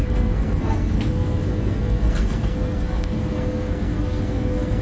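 Steady low rumble of a motor yacht's diesel engines under way, heard from inside the wheelhouse, with a faint steady whine running through it and a few light clicks.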